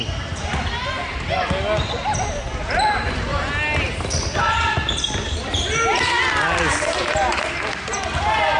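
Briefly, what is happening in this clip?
Basketball game sounds: players and people courtside calling out, over a basketball bouncing on a hardwood court.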